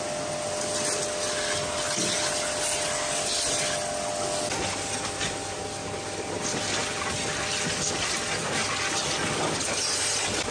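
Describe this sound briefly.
Pressure washer spraying a high-pressure water jet onto a tractor's metal bodywork, a steady hiss with a constant hum underneath.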